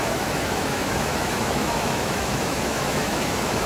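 Steady hubbub of a busy indoor food hall, many distant voices blended into an even wash of noise with no single sound standing out.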